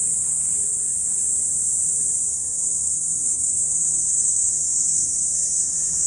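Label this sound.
cicada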